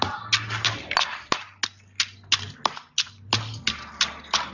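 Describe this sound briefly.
Pestle pounding red chilies and garlic in a stone mortar.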